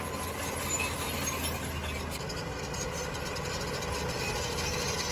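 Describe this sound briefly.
Heavy diesel engine of a Shantui DH17C2 bulldozer running steadily under work.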